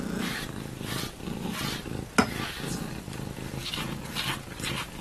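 Domestic cat purring softly while being brushed, a low pulsing rumble that rises and falls with each breath. A single sharp click sounds about two and a half seconds in.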